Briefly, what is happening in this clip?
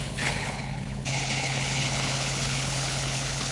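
Small engine of a tracked power wheelbarrow (motorized dumper) running steadily.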